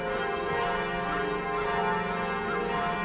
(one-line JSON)
{"title": "basilica, Novigrad, Croatia - church bells inside", "date": "2013-07-14 10:50:00", "latitude": "45.32", "longitude": "13.56", "altitude": "3", "timezone": "Europe/Zagreb"}